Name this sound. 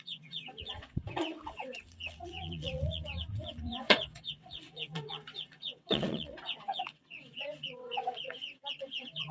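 chicken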